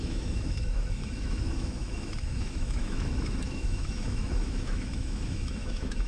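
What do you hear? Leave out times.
Wind rushing over a GoPro's microphone and knobby tyres rolling over a dirt trail as a Cannondale hardtail mountain bike is ridden fast, with constant rattle and knocks from the bike over the bumps.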